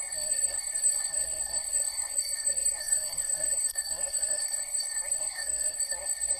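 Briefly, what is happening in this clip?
Twin-bell mechanical alarm clock: quick, even ticking.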